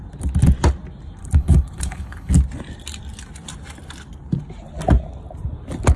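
A bunch of keys jangling and a caravan storage locker being unlocked and its hatch opened, with a string of short clicks and knocks, the loudest about five and a half seconds in.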